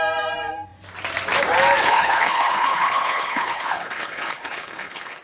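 Female barbershop quartet singing a cappella, holding a final close-harmony chord that cuts off cleanly about half a second in. Then audience applause with a cheer, dying away near the end.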